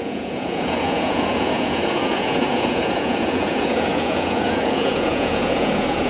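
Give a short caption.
Soto Stormbreaker multifuel stove burning canister gas at full flame under a pot of water.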